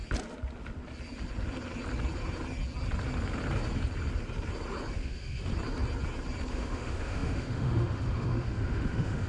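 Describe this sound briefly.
Mountain bike descending a rocky dirt trail.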